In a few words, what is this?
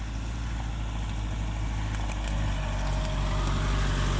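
truck engine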